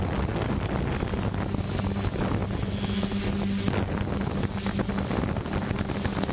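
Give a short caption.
Multirotor drone's motors and propellers humming steadily, heard from the drone itself, with wind noise on the microphone.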